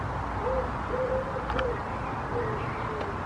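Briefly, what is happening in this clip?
A bird cooing: short, soft, low notes repeated in phrases of three to five, with brief gaps between the phrases.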